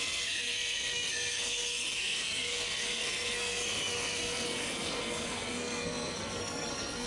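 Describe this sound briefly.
Intercity passenger train rolling slowly into the station, its coach wheels and brakes giving a loud, steady high-pitched squeal as it slows to stop.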